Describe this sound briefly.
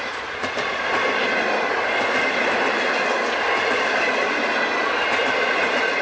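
Passenger carriages of a train rolling past close by, their wheels clattering over the rail joints with a steady high metallic squeal from wheels on rail.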